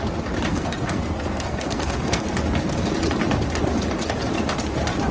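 Fishing boat's engine running with a steady low drone under splashing water, with frequent sharp knocks and slaps as tuna are jerked out on poles and land on the deck.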